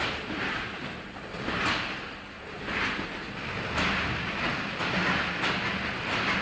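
Multihead weigher and vertical bagging machine packing frozen meatballs, running with repeated bursts of hiss and clatter over a steady machine hum.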